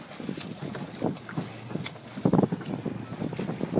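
Wind buffeting the microphone out at sea, in irregular gusts, over the wash and splash of choppy water.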